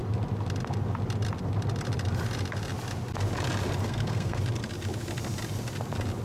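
Car driving on a mountain road, heard from inside the cabin: a steady low engine and road rumble with scattered small clicks and ticks over it.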